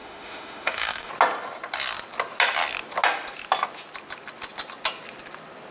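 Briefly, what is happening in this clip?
Hand ratchet with a 14 mm socket on an extension clicking in short, irregular runs of quick clicks with pauses between them, as the wheel bearing bolts are backed out of the steering knuckle.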